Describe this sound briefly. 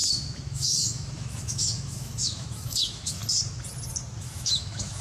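A young macaque squealing.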